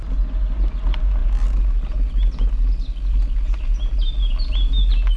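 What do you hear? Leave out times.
A steady low rumble of wind on the microphone with scattered light clicks.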